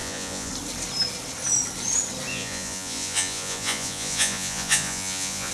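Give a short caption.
Open-air ride on a single-seat chairlift through woodland: a steady rustling hiss full of faint ticks.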